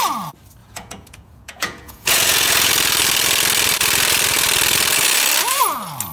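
Pneumatic impact wrench hammering on the 21 mm caliper mounting bracket bolts of a Ford F-250 Super Duty's front brake to break them loose. There is a short run at the start and a longer one of about three and a half seconds starting about two seconds in. Each run ends in a falling whine as the tool spins down, and a few light metallic clicks follow near the end.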